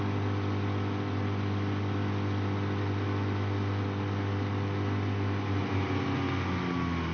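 Mercury 15 hp outboard motor running steadily at planing speed with four adults aboard, then throttled back about six and a half seconds in, its pitch falling as the boat slows.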